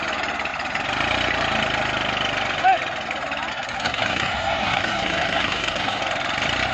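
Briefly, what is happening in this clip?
Massey Ferguson tractor's diesel engine running steadily while the tractor is stuck in soft sandy ground.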